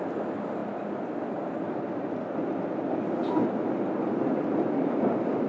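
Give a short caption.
JR Kyushu 103 series 1500-subseries electric train heard from inside its motor car (MoHa 103-1503) running through a subway tunnel.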